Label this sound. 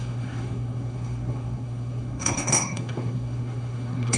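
handling noise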